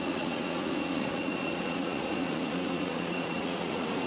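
Steady jet-aircraft noise on an airport apron: an even rushing drone with a constant thin high whine that does not change.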